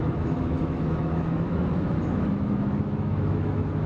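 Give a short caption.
Cabin sound of a 2006 Gillig hybrid transit bus under way: its Cummins ISB 5.9 L diesel with the Allison EP40 hybrid drive running as a steady drone. The engine tones shift up and down a little as the bus drives, with faint interior rattles.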